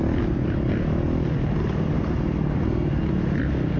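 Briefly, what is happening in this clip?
250cc dirt bike engine running hard, its pitch rising and falling as the rider works the throttle through the course.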